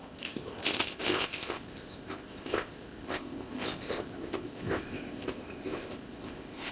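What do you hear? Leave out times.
Close-up crunching of a crispy fried egg roll (lumpia) being bitten and chewed.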